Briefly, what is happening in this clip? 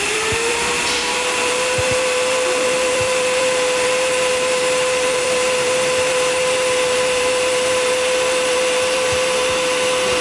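DC TIG welding arc from an HTP Inverarc 200 TLP burning steadily on mild steel, with pulse off.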